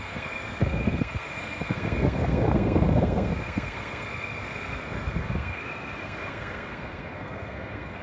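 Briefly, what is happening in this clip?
Air-conditioning unit's cross-flow fan running.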